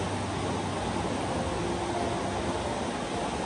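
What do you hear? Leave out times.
Rain falling steadily: an even hiss with no breaks.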